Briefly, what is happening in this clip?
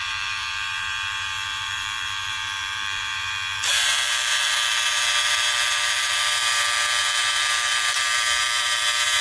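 Wahl Cordless Detailer hair clipper running with a steady electric buzz.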